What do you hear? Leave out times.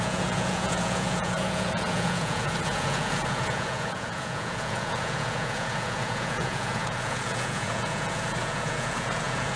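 Corn picker harvesting ear corn, its engine and picking machinery running with a steady mechanical hum.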